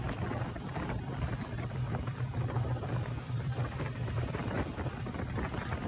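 Speedboat under way at speed: a steady low engine drone under the rush of water and wind buffeting the microphone.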